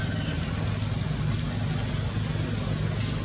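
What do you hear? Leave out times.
Steady low hum of a running engine, with a faint high hiss that swells briefly a few times.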